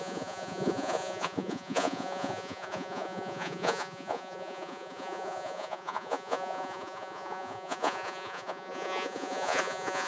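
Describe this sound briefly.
Skateboard wheels rolling over a concrete skatepark bowl.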